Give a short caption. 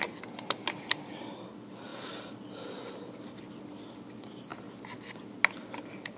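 Small metal tools clicking and tapping against a plastic recoil starter housing as a pick and needle-nose pliers work a pull cord toward its exit hole, over a steady low hum.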